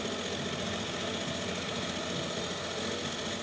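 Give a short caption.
Wabeco F1200 milling machine running steadily while a face-milling cutter takes a facing cut across a cast Stuart No.1 steam-engine part.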